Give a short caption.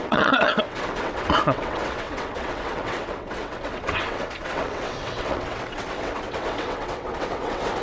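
Heavy rain falling steadily, a loud even hiss and patter.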